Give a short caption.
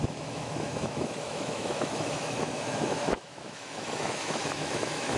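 The rebuilt engine of a 1999 Chevrolet Silverado 1500 idling steadily, heard up close in the open engine bay, with a faint steady whine over the running.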